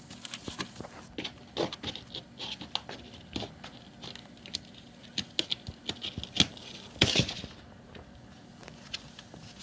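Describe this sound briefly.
A cat's paws and claws scratching and pattering on the cardboard floor of a box.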